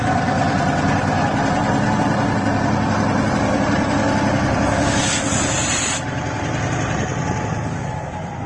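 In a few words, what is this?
diesel locomotive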